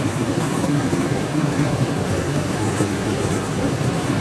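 Fine nib of a Penbbs 500 fountain pen writing on lined notebook paper: faint, irregular scratching of the pen strokes as words are written.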